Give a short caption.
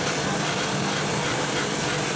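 Steady whirring of a small motor, with a constant high-pitched whine, a low hum and a faint regular ticking.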